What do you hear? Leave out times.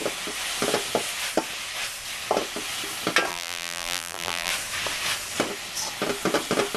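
Shredded cabbage and squid balls sizzling in a hot wok.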